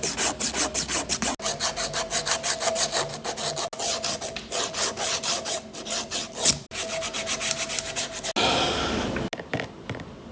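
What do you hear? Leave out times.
A wooden screwdriver handle being sanded by hand with a strip of sandpaper.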